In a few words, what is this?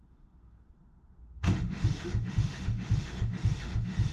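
diesel engine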